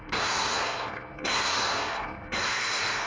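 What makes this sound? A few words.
handgun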